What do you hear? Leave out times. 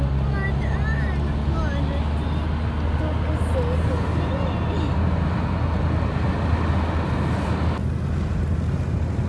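Inside a moving car's cabin.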